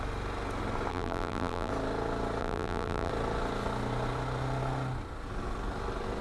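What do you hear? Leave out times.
Motorcycle engine running under way, with wind rumbling on the microphone.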